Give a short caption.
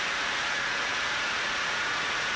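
Electric motor and propeller of a Caipirinha 2 flying-wing drone heard from its onboard camera in cruise: a steady whine over a loud rush of wind and hiss, the throttle held nearly constant.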